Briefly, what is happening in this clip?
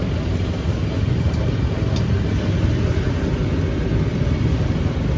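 Steady low rumble of motor traffic.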